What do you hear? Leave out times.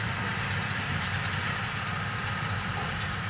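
New Holland T7 tractor's diesel engine running steadily under load as it pulls a Schuitemaker Rapide self-loading forage wagon picking up cut grass. The wagon's pick-up and loading rotor add a dense mechanical noise, and the sound grows a little louder as the rig passes close.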